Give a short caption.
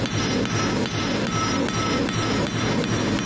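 A blacksmith's hammer beating glowing-hot steel on an anvil in a long run of quick blows, the anvil ringing with each strike as the hot metal is forged into shape.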